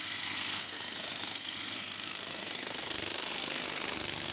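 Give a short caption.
Two corded DeWalt electric demolition hammers breaking up concrete at the same time: steady, unbroken hammering of the chisel bits into the slab.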